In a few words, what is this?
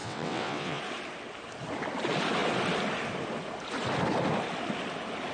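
surf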